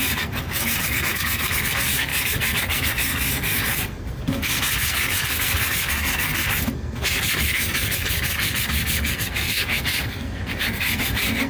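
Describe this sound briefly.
Hand sanding of rust on the steel base of an old wheel balancer: fast back-and-forth scraping strokes of an abrasive pad on metal.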